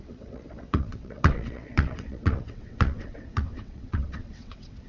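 Kneaded eraser patted against the paper of a colored-pencil drawing, giving a run of faint, light taps about twice a second as the dark marks are lifted and toned down.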